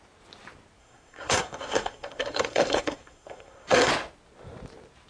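Clicks and rattles of a hand tool and metal parts being handled at a desktop PC case's expansion-slot area, then a louder clatter about three and a half seconds in.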